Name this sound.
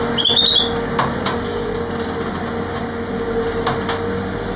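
finch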